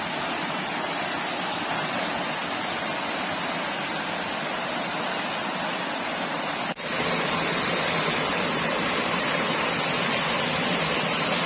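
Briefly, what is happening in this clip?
River water cascading over low rock ledges: a steady, even rush.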